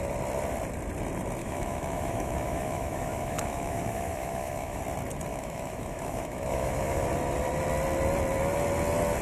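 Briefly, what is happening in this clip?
Tomos moped's small two-stroke engine running under way on a gravel road, heard through a gimbal camera's built-in microphone with road and wind noise.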